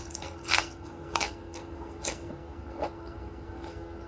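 Crisp crunching of a raw lettuce leaf being bitten and chewed close to the microphone: about five sharp crunches in the first three seconds, then quieter chewing.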